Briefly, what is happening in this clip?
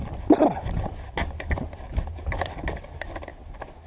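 Footsteps and the knocks and rustles of a hand-held camera being carried at a walk: irregular thuds over a low rumble.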